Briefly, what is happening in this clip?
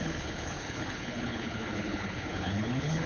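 Two-stroke petrol cut-off saw revving up to cut through a steel garage roller door.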